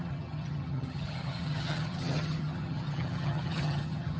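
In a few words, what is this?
waves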